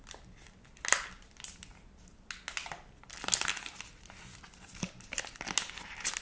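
Crinkling of the plastic-film wrappers of two Magnum Double Chocolate bars being squeezed and turned in the fingers: faint, scattered crackles with louder clusters about half a second in, around the middle and near the end.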